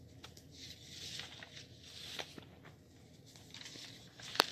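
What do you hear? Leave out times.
Sheets of lined notebook paper rustling as pages are handled and shifted by hand.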